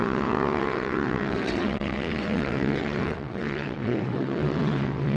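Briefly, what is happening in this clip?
Two racing quad bikes' engines running hard around a dirt speedway oval, their pitch rising and falling over and over as the riders accelerate and back off.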